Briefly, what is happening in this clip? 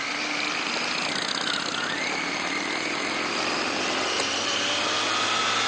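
Motorcycle engine running while the bike is ridden. Its pitch climbs as it accelerates and drops sharply at each gear change, several times, over a steady rush of wind noise.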